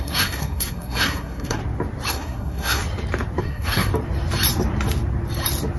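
Rope being pulled hand over hand through a 6:1 pulley block, giving a string of short, irregular rubbing swishes as the line slides through the sheaves.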